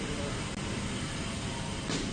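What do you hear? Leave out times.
Steady running noise from an automatic roller coating line for car rearview mirrors, its conveyor and rollers turning.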